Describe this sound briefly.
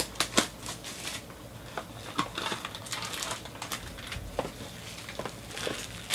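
Clear plastic wrapper and a foil trading-card pack crinkling as they are handled, with scattered small clicks.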